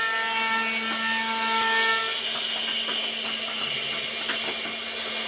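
CNC router spindle running with a steady whine while its bit carves a wooden door panel, with a scratchy cutting noise throughout. The whine weakens in the middle and comes back near the end.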